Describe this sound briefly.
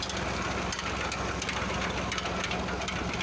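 Tractor engine running steadily at a constant pitch while driving a tubewell pump, with the rush of water pouring from the pump's outlet pipe.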